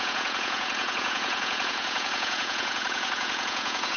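Core drilling rig running steadily, its engine and belt drive turning at an even pace with a fast, regular beat.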